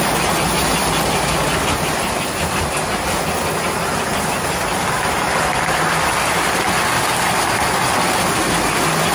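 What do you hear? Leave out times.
Vintage tinplate toy trains running on three-rail track: electric motors whirring and metal wheels rumbling and clicking over the rail joints. The sound swells and eases as trains pass close by, with small clicks here and there.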